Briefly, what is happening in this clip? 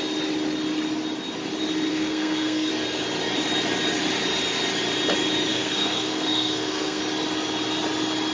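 Carpet-cleaning extraction wand, set at 300 PSI, spraying and vacuuming water back out of the carpet as it is worked across: a steady rushing suction with a constant hum.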